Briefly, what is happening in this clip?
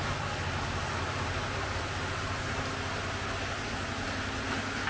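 Steady machine roar with a strong low hum from a sangak bakery's oven and equipment.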